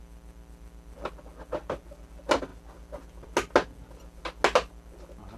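Hard plastic Playmobil castle tower pieces knocking and clicking together as they are handled and fitted, about eight sharp knocks over a few seconds, several in quick pairs.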